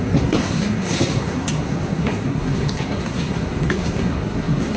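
Fingers mixing rice with curry on a steel plate: soft wet squishing with scattered light clicks.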